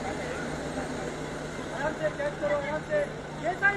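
Outdoor field ambience with a steady background hum, and scattered short shouted calls from voices in the second half, the loudest just before the end.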